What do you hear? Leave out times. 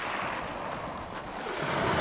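Small Black Sea waves breaking and washing up over a pebble beach, the foam fizzing among the stones.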